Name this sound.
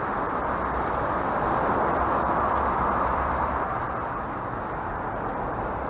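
traffic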